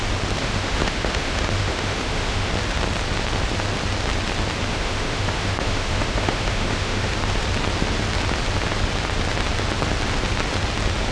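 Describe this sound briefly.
Steady hiss with a low hum underneath and a few sharp clicks: the noise floor of a silent archive film transfer, with no recorded sound of the scene.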